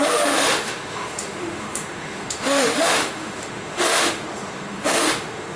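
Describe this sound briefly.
Sharp samurai-style sword blade sawn back and forth across bare, oiled skin, about nine rasping scrapes. The first two strokes are longer.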